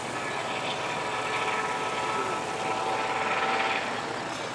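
Eurocopter EC130 helicopter flying past: steady rotor noise with a high whine made of several steady tones, typical of its Fenestron ducted tail rotor. It grows a little louder through the middle, then eases near the end.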